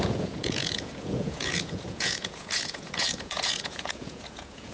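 Hand socket ratchet clicking in short runs on its back-swings as an outboard spark plug is unscrewed, with a couple of dull knocks near the start.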